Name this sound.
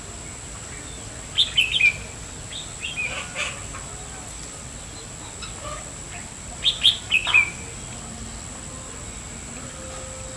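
bulbul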